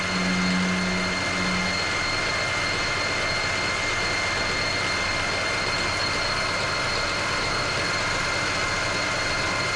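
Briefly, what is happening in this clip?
Metal lathe running at high revs on a finishing cut, the tool turning a metal bar held in a four-jaw chuck, with a steady machine whine and hum.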